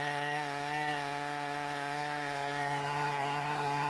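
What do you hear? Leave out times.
Two-stroke chainsaw cutting through a tree stump. It runs loud at high revs in two long spells, the pitch falling away after each.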